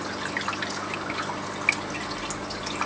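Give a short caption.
Aquarium water trickling and bubbling, with frequent small drip-like splashes over a steady low hum, as from the tank's filter or pump running.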